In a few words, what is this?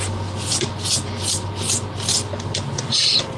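rustling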